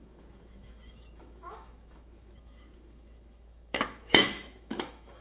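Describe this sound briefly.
Clinks and knocks of a non-stick camp frypan and a plate as an omelette is turned over.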